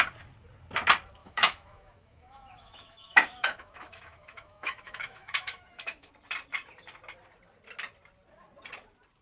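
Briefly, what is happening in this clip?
Scrap wooden offcuts knocking and clattering against each other as they are picked through and moved by hand: sharp wooden clacks at irregular intervals.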